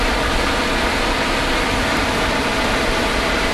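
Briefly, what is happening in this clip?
Case IH 8250 combine harvesters running steadily.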